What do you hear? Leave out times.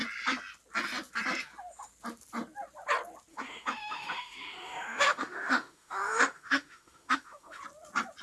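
Backyard chickens clucking.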